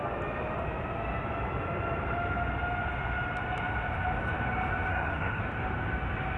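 Boeing 787 jet engines spooling up as the takeoff roll begins: a steady rumble with a whine that rises slowly in pitch and grows a little louder.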